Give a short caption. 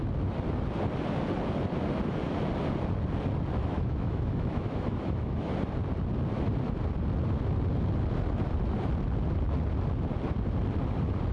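Steady wind buffeting the microphone of a camera on a moving vehicle, with road noise from the vehicle underneath. A few faint knocks from bumps in the road.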